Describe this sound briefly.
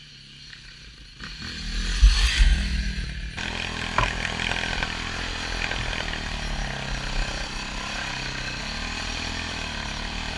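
Yamaha WR400F dirt bike's single-cylinder four-stroke engine revving up and down with the throttle while being ridden, with a couple of sharp knocks.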